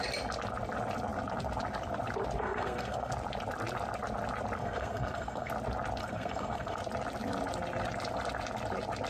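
Pot of vegetable stew in tomato sauce simmering over medium heat: a steady bubbling with many small pops.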